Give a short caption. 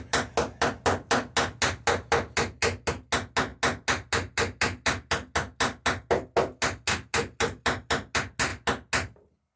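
Hammer peening over a rivet end on a wooden dory's planking, setting the rivet and drawing the planks tight.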